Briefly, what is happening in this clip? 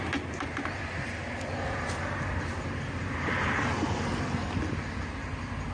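Wet sponge scrubbing a soapy BMW E36 chrome-and-plastic kidney grille over a bucket of suds, in a few soft swishes, over a steady low rumble.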